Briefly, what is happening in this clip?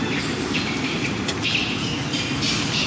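Outdoor forest ambience: scattered short high chirps, some gliding downward.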